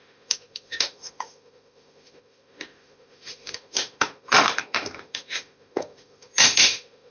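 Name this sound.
plastic toys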